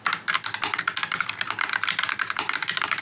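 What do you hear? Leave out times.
Typing on an Akko Doraemon Macaron 5108B mechanical keyboard fitted with Akko Jelly Pink switches: a fast, steady run of keystroke clacks, broken by a few brief pauses.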